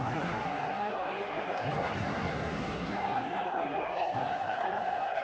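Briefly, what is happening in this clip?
Basketball game sounds in a gym.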